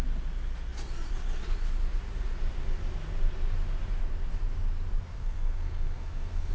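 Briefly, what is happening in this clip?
Car driving slowly, its engine and tyres making a steady low rumble with a faint hum.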